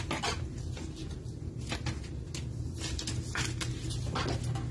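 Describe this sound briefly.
Light rustling and clicking of trading cards and clear plastic card sleeves handled with nitrile gloves.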